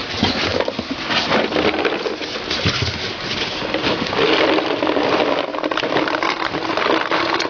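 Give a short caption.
Paint-smeared paintballs rolling and clattering against each other and the cardboard as a paint box is tilted and shaken: a dense, continuous rattle of many small clicks.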